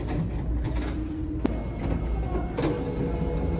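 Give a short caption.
Xerox self-service copier running a print job.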